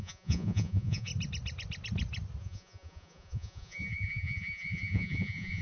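Eurasian nuthatch singing: a quick run of high, sharp chirps, then from about four seconds in a fast, even trill of rising whistled notes. A low, uneven rumble runs underneath.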